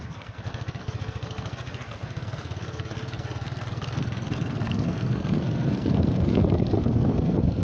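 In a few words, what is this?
footsteps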